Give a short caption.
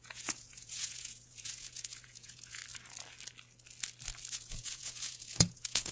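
Small metal coins on a chain necklace jingling and clinking against each other close to the microphone, in quick irregular rustling bursts.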